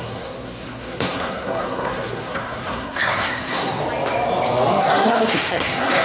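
Celluloid-type table tennis ball struck by rubber-faced paddles and bouncing on the table in a short rally, a few sharp clicks with the loudest about a second in and about three seconds in. Voices talk in the hall over the second half.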